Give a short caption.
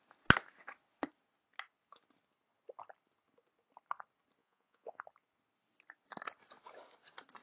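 A clear plastic water bottle being handled, opened and drunk from.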